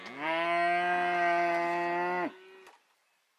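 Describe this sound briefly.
Cow mooing.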